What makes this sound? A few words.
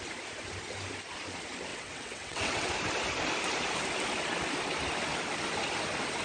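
rain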